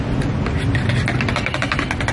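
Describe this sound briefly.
Close-up eating and handling noises: scattered sharp clicks and crackles.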